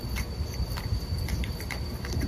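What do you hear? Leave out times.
Cat chewing a large dried sardine (niboshi).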